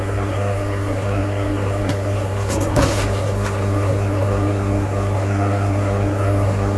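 Steady electric hum of an aquarium air pump driving the tank's sponge filters, with one short click about two and a half seconds in.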